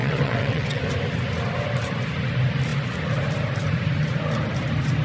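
A steady low engine hum, with faint high ticks repeating a few times a second.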